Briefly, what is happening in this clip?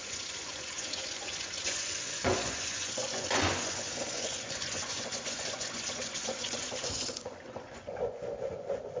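Kitchen tap running into a stainless steel sink while glasses are rinsed, with several sharp clinks and knocks of glassware.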